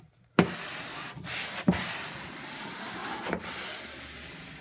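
Plastic wallpaper smoother rubbing and scraping across wallpaper as it presses a lifted seam back into place, with three sharp clicks spaced a second or so apart.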